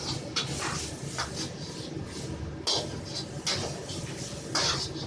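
Metal ladle clanking and scraping against a wok during stir-frying, several separate strikes over a steady rushing background, the loudest clank about two and a half seconds in.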